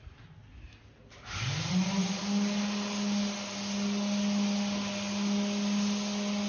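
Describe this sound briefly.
Corded handheld power sander running against a rendered concrete wall: a steady motor whine with a loud abrasive hiss.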